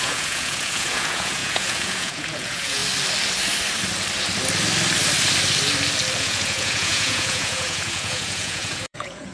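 Water poured into a hot pan of fried duck meat and spice paste, splashing and hissing as it hits the oil; the pouring grows louder about two and a half seconds in and cuts off suddenly near the end.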